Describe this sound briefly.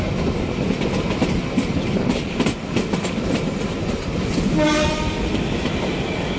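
Kalka–Shimla narrow-gauge toy train running at speed, heard through an open carriage window: a steady rumble with rapid, irregular clicking and clattering of wheels over the rails.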